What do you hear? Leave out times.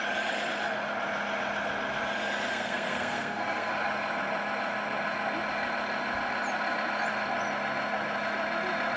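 Radio-controlled model construction machines running, a steady engine-like drone with motor whine and hiss, at an even level throughout.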